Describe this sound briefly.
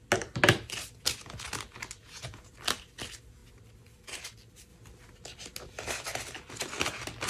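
Paper cash and cash envelopes being handled: after a quiet start, rustling and crinkling with light clicks.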